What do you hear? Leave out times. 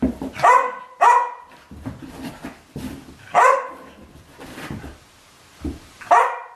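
American Eskimo Dogs play-barking: about twenty short barks, often in quick pairs, at irregular intervals.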